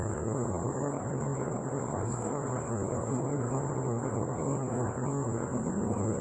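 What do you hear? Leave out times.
Crickets trilling steadily and high-pitched, over a steady low rush of woodland background noise.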